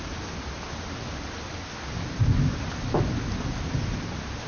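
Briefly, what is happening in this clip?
Thunderstorm: steady rain with thunder rumbling.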